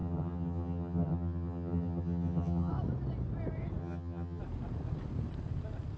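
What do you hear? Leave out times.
Open-wheeled car's engine running at low revs as the car slows down a runway, with wind noise on the microphone.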